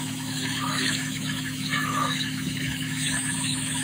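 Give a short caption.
Daiwa 24 Luvias LT3000-H spinning reel being cranked by hand, its rotor turning with a faint, even whir and fine ticking, over a steady low hum.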